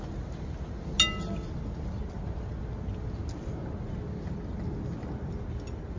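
A single sharp clink of a hard object being struck, ringing briefly in a few clear tones, about a second in, over a steady low background rumble.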